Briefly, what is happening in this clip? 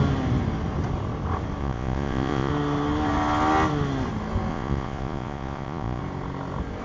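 Yamaha R15 V3 single-cylinder motorcycle engine accelerating hard through the gears.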